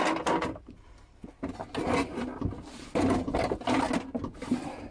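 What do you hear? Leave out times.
Old hand tools clinking and knocking against each other and the steel trays of a metal toolbox as they are moved about. The clatter comes in several short bursts.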